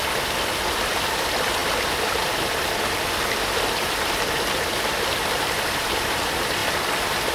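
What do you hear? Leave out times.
Waterfall: falling water splashing in a steady, even rush with no breaks or changes.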